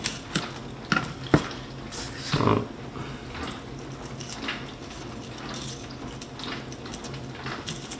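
Light kitchen handling sounds at a cutting board while a knife is taken up to fillet a fish: a few sharp little clicks and knocks in the first two seconds, one louder, duller knock about two and a half seconds in, then quiet room tone with faint small clicks.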